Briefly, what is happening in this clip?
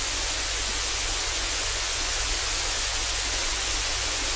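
Steady, loud hiss like static.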